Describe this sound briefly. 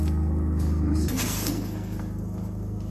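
A steady low hum of several sustained low tones, which changes pitch abruptly a few times, with scattered faint clicks over it.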